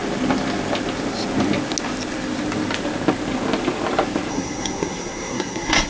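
Hornby K1 model steam locomotive running along model railway track: a steady motor hum under irregular small clicks of its wheels on the rails, with one sharp, louder click near the end.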